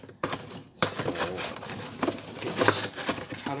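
A blade cutting and tearing through a cardboard package: irregular scraping and ripping with sharp clicks, broken by a short pause just before a second in.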